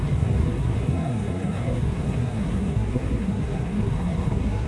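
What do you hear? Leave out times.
Steady cabin noise of a jet airliner in flight: engine and airflow noise heard from inside, a low, even rumble with faint steady whining tones above it.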